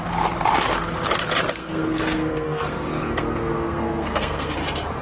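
Chain-link fence wire and a Honda dirt bike clinking and scraping against each other as the bike is forced through a gap in the fence: irregular clicks and knocks over a steady low hum.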